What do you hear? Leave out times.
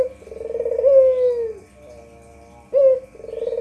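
White ringneck dove (puter) cooing.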